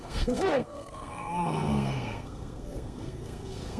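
A man's short, sharp fighting yell about half a second in, followed by a lower, drawn-out growl.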